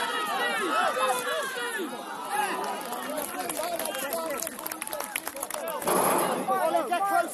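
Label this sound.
shouting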